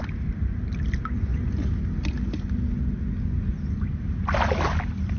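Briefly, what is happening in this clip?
Shallow muddy water sloshing and splashing as hands grope inside a stake-and-brush fish trap.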